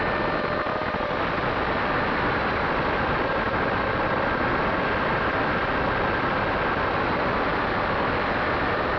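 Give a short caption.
ImmersionRC Vortex 285 FPV racing quadcopter in flight on a 4S battery, heard on board.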